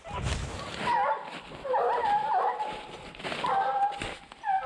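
A pack of scent hounds baying in full cry while chasing a wild boar: several voices giving drawn-out, wavering howls that overlap and follow one another.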